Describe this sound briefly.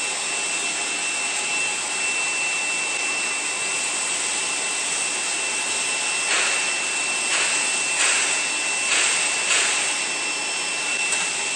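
Automatic submerged-arc welding machine running along a steel semi-trailer main beam: a steady blower-like rush with a constant high whine.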